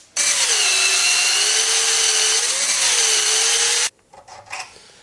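Metabo cordless drill spinning a bit that grinds down a steel sprocket clamped in a vise. It starts about half a second in and runs for nearly four seconds, its pitch sagging and recovering as the bit bears on the metal, then stops suddenly.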